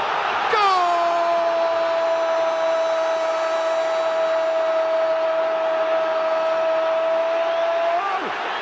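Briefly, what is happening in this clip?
Football commentator's goal call for a left-footed goal. A falling shout.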